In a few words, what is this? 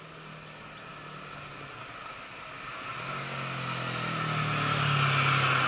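car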